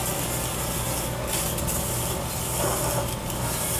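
Wire balloon whisk working margarine into granulated sugar in a glass bowl, the wires scraping and rubbing through the sugar steadily.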